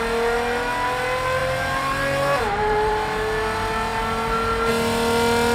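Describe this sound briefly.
Mercedes-Benz M120 V12 accelerating hard through the gears.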